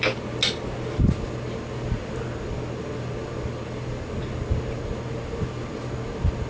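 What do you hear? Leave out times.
A steady low mechanical hum like a room fan or air conditioner.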